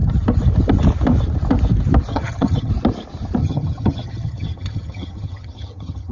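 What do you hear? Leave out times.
Hand pump on a 10-litre pressurised water container being worked to build pressure.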